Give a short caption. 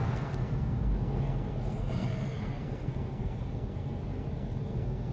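Porsche Boxster 986S's 3.2-litre flat-six engine and tyre noise heard from inside the cabin while driving.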